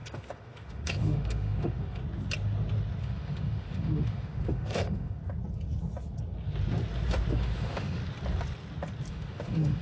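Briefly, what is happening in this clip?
Car driving in the rain: a steady low road-and-engine rumble with scattered sharp ticks of raindrops striking the car.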